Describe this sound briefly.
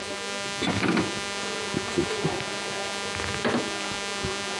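A steady electrical hum, like a small motor running.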